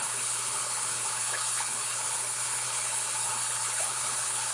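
Bathroom sink tap running hard into the basin: a steady, loud rush of water.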